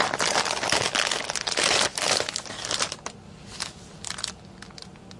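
Clear plastic packaging crinkling as it is handled, dense for about three seconds, then only a few faint crackles.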